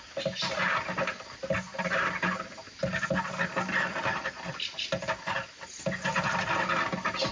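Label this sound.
kitten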